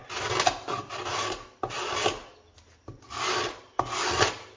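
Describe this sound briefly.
Fast back-and-forth hand-scrubbing strokes on the bare, wet wood of an old wooden speaker cabinet, in runs broken by short pauses.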